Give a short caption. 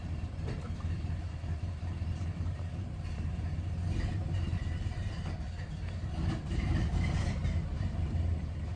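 1929 Ford Model A's four-cylinder flathead engine running steadily, heard from inside the cab as the car pulls out and drives slowly.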